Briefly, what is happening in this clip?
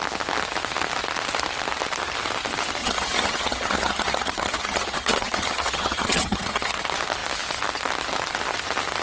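Steady rain pattering, a dense patter of small drops.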